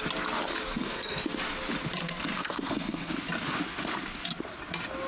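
A metal ladle stirring oxtail pieces in a large aluminium stockpot, with repeated irregular clinks and scrapes against the pot, over a steady hiss.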